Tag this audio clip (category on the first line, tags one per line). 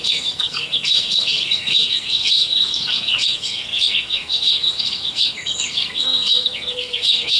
Soundscapes > Nature
bees
nature
field-recording
ambience